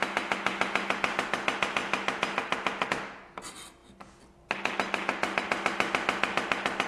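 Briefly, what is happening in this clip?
Knife chopping a seeded European cucumber into half-moon slices.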